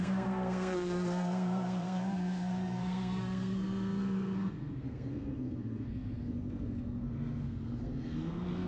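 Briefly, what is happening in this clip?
Side-by-side UTV engines revving.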